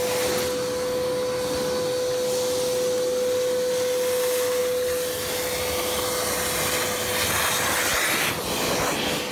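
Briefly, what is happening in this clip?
Craftsman shop vac running with a steady motor whine and rush of air as it sucks up a spilled mess.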